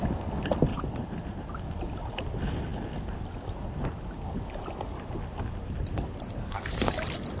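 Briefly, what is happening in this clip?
Wind and sea water moving around a fishing kayak, with scattered light knocks.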